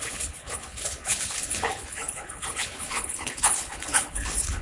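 Labrador retriever panting, with scattered short taps and scuffs.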